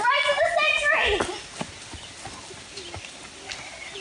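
A young child's high-pitched voice calling out in the first second and a half, then faint footsteps crunching on a gravel trail.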